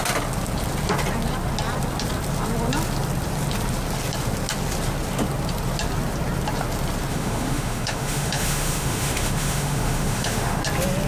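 Batter and filling sizzling in a hot chrysanthemum-bread (gukhwappang) mould plate, with sharp, irregular clicks of a stick tapping and scraping against the mould as the filling is pressed into the cavities.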